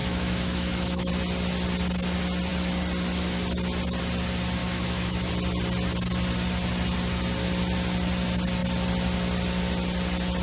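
VHS tape playback noise: a steady hiss over a low electrical hum, with scattered faint clicks.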